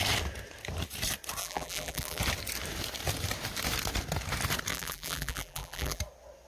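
Metal blade scraping a thin layer of ice, a run of rough, crunching scraping strokes that stop shortly before the end.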